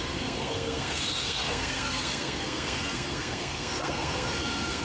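Woodmaster WMS-300 sliding table saw running with a steady whirr from its circular blade, with a brief harsher burst about a second in and a short knock about three and a half seconds in.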